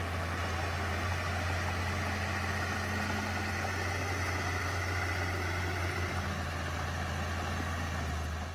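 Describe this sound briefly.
Komatsu D31P crawler bulldozer's diesel engine running steadily with a low drone.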